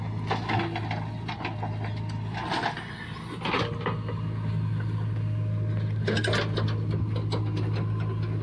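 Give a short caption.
JCB 3DX backhoe loader's diesel engine running steadily while it digs and dumps mud into a tractor trolley. Scattered clanks and thuds from the bucket and falling mud come through at intervals.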